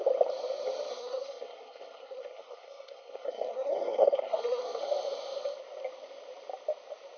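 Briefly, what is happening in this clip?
Scuba diver's breathing heard underwater through the regulator.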